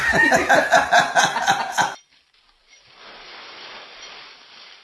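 A person laughing in quick pulses for about two seconds, cut off suddenly. Then a faint, brief rustle of dry leaves being kicked.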